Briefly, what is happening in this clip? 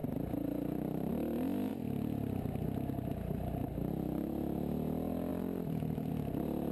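Honda CRF450R dirt bike's single-cylinder four-stroke engine running loud under way, its pitch rising and falling as the throttle is opened and closed.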